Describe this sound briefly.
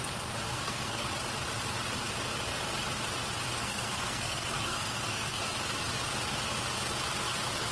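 Steady hum and hiss of a pan of chopped bottle gourd cooking on a gas stove, with a few short clicks of a wooden spatula against the pan.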